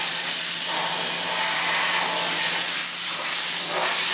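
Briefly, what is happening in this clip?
Compressed-air gun on a shop air hose, hissing loudly in long blasts with short breaks as it is worked over the car's primed body and door panel.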